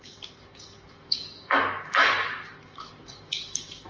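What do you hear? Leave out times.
Chewing and wet mouth sounds of people eating pork belly, with small clicks of chopsticks on plates and bowls.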